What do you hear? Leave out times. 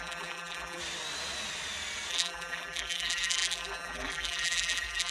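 Corded electric drill running continuously, its long bit boring into a turned wooden blank and chewing out shavings.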